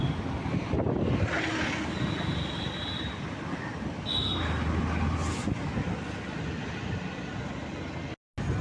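Riding noise from a moving road vehicle: a steady low engine rumble with wind on the microphone, broken by a few short high-pitched beeps in the first half. The sound cuts out for a moment near the end.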